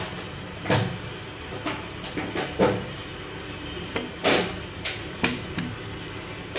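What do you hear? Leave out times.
Wooden rolling pin working a sheet of dough on a countertop: a string of irregular sharp knocks, about a dozen, as the pin bumps and rolls against the counter.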